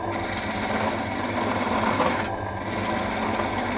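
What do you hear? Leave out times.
Small electric motor driving an improvised pen lathe while a hand-held turning tool cuts a spinning walnut blank.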